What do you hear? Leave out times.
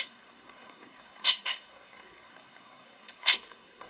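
Zebra finches calling: short, nasal calls scattered irregularly, a couple of dozen in all.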